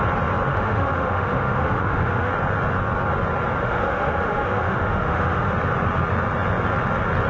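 150 cc single-cylinder motorcycle engine running steadily at cruising speed, mixed with constant wind rush on the microphone of the moving bike.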